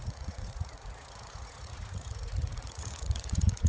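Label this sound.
fishing reel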